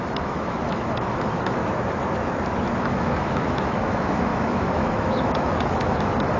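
Woodpecker pecking at a wooden utility pole: irregular light taps, with a steady low rumble of background noise underneath.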